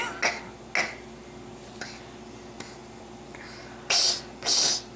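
Mouth noises from a young child: a few sharp clicks near the start, then two short breathy hisses about four seconds in.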